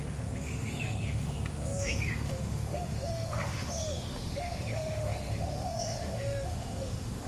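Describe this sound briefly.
Birds calling and chirping outdoors: a steady run of short, low, repeating calls with higher chirps scattered over them, above a steady low background noise.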